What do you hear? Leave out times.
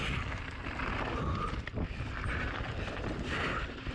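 Mountain bike ridden over a dirt trail.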